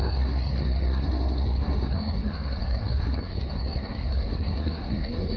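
Dusk outdoor ambience: a steady, high-pitched trill of rapid even pulses, like insects chirring, over a low rumble.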